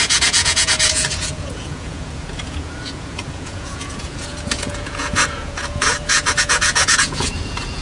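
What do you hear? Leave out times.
Sanding stick rubbed quickly back and forth on a plastic model-kit part, smoothing away leftover sprue attachment points, in two bursts of rapid strokes.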